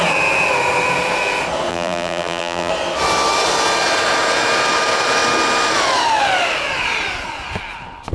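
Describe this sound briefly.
Handheld electric paddle mixer running as it stirs a wet sand, cement and lime plaster mix in a plastic tub.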